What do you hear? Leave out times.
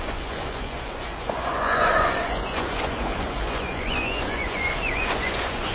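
Steady high-pitched chorus of insects chirring in the summer maquis, a fast pulsing buzz that goes on without a break.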